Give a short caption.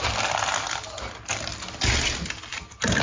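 Clear plastic zip-top bags crinkling and rustling as they are handled and filled with slime, with a few sharp knocks.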